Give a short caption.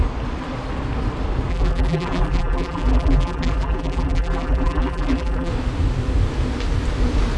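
Wind buffeting the camera microphone as a mountain bike rolls along a paved lane, with tyre rumble and a few light clicks and rattles from the bike.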